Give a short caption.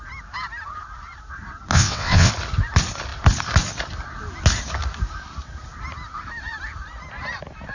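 A large flock of snow geese calling overhead in a continuous high-pitched chatter. Two volleys of shotgun fire cut through it.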